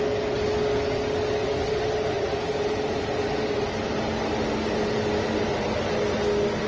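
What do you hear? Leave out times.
Aircraft engines running steadily as a plane taxis: a loud, steady rush with a steady low hum.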